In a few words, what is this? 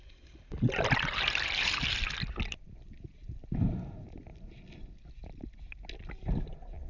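speargun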